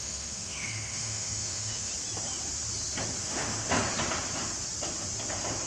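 Outdoor ambience: a steady high hiss, a short high chirp that drops in pitch about a second in, and a run of soft rustles and clicks around the middle.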